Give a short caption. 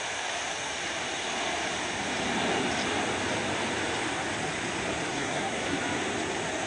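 Jet engines of a Boeing 787 airliner at taxi power as it turns onto the runway.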